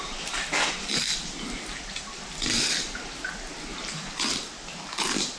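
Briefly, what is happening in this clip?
Fillet knife slicing through a northern pike's slimy flesh along the Y bones.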